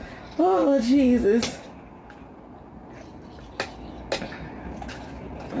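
A wordless, wavering vocal sound from a person, about a second long, followed by three or four sharp clicks spaced a second or so apart.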